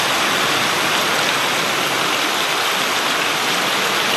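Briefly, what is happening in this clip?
Steady rushing of river water.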